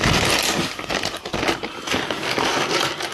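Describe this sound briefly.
Plastic bag crinkling as it is handled, with light clicks of small plastic toy accessories knocking together.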